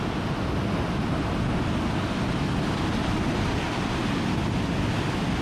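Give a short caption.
Ocean surf breaking and washing over a rocky, pebbly shore, a continuous rush of waves with wind on the microphone.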